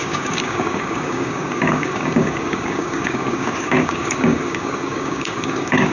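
Thick cassava-flour porridge simmering and bubbling in a steel pot while a silicone spatula stirs it. Soft pops and knocks come now and then over the steady bubbling.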